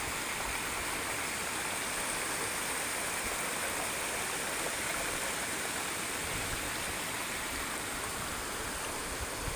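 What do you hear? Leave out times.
Shallow rocky stream rushing and splashing over boulders and small cascades: a steady, even rush of water.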